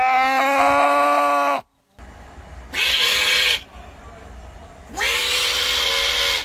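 A goat gives one long, loud bleat. After a short break, an opossum opens its mouth wide and lets out two hoarse, hissing cries, each about a second long.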